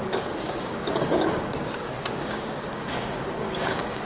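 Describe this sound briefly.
Light, scattered metal clicks and ticks as bolts are set and turned by hand in the back plate of a three-jaw self-centring lathe chuck, with a faint room hum.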